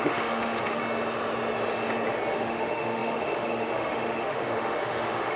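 Steady machine hum with a constant fan-like hiss, from running equipment or ventilation; one small click about a third of a second in.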